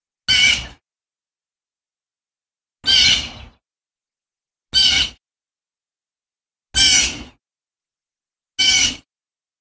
Sound effects > Animals
A blue jay calling and crying with some birds at some takes.